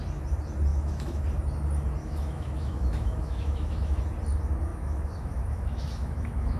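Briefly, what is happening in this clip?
Small birds chirping in quick, repeated short calls over a steady low rumble.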